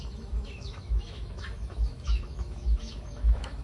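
Small birds chirping in a rapid series of short, falling notes, several a second. Low dull thuds sound underneath.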